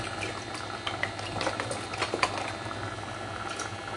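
Coconut milk poured from a carton into a pot of simmering glutinous rice: faint bubbling and liquid pouring, with a few light ticks.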